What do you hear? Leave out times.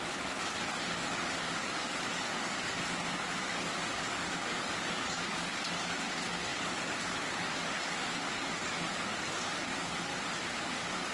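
Heavy rain falling steadily and evenly.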